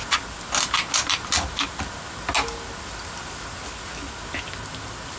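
Harbor Freight plastic one-handed bar clamps being ratcheted tight on a glue-up: a quick run of sharp clicks, then two single clicks, one about halfway through and one near the end.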